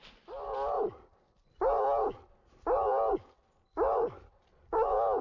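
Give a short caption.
Blood-tracking dog baying at a wounded buck.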